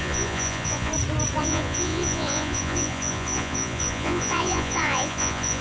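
A cricket chirping in short, evenly spaced high-pitched pulses, about three a second, with faint voices in the background.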